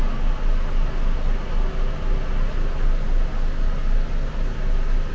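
Inside a city bus standing at a junction: a steady low rumble and hum from the stationary bus, with a faint wash of noise above it.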